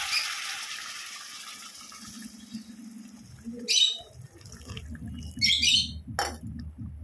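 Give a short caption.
Hot water poured into a hot kadai of fried potatoes and spiced oil.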